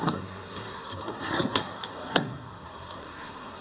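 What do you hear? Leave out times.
Plastic drawer of a DEXP RF-MN552DSY/BGI refrigerator being slid in and out on its runners.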